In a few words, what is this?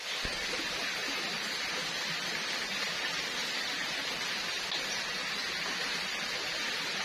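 frying oil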